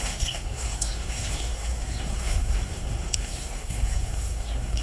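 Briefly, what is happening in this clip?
Gloved hands pressing and crumbling loose garden soil around a seedling, a soft crackle of earth.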